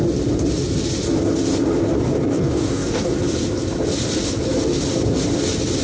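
Cabin noise inside a CRH1 electric multiple unit running along the line: a steady rumble of wheels on rails.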